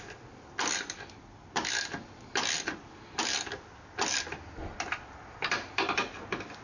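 Hand ratchet clicking in a string of short bursts, about one or two a second, as it turns the upper mounting bolts of a new rear shock absorber down tight.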